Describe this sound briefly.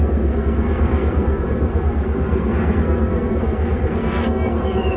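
Diesel locomotives of a BN freight train working steadily around a curve: a continuous low engine rumble with a steady hum, heard from a distance.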